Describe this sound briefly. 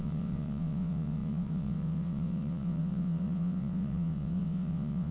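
Yamaha MT-09 Tracer's three-cylinder engine running at steady, unchanging revs as the motorcycle cruises at a constant speed, with wind and road noise over it.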